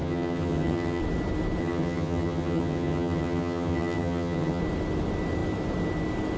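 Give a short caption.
Steady engine and airflow noise inside an airliner cabin during climb-out: a loud, even rumble with a constant low hum.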